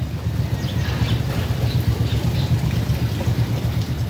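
Outdoor ambience: a steady low rumble with a light hiss, and a few faint short high chirps in the middle.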